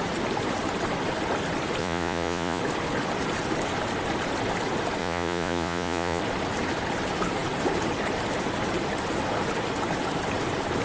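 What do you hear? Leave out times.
Flowing river water running steadily, an even rushing noise with no breaks.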